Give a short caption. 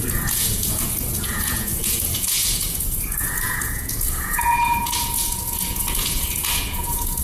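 Fire crackling and sizzling in a brick homa fire pit, with sharp pops throughout.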